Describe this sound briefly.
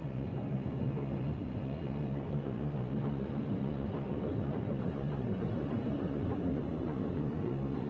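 FS class 740 2-8-0 steam locomotive running along the line: a steady, dense rush of exhaust and running-gear noise.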